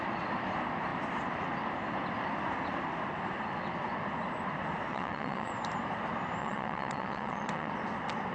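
Steady rolling noise of a freight train's covered hopper cars passing on steel wheels and rail, with a couple of sharp clicks near the end.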